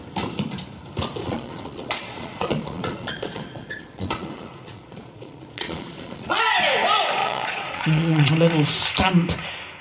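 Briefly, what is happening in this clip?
Badminton rally in an indoor arena: rackets hitting the shuttlecock amid quick footwork on the court.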